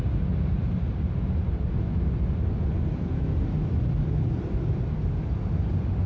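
Transjakarta Minitrans medium bus driving up and pulling in to the stop, its engine a steady low rumble mixed with road traffic.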